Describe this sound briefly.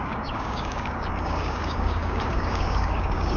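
Steady outdoor background noise with a low rumble of wind on the microphone, and a few faint high chirps from small birds.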